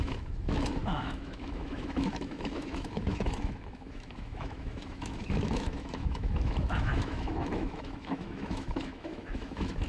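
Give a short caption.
Enduro mountain bike descending a rough dirt trail: tyres crunching over dirt and rocks, with the bike knocking and rattling over bumps in an irregular clatter.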